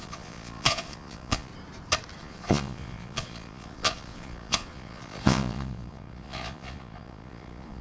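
A wooden board knocking down into gravel: a run of sharp knocks about every two-thirds of a second, then one heavier thud and a last lighter knock, as its end is jabbed in to dig out a spot for it to sit.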